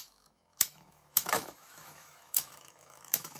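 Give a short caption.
Two Beyblade Burst spinning tops battling in a plastic stadium.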